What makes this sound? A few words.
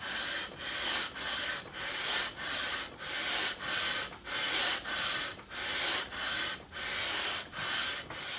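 sanding block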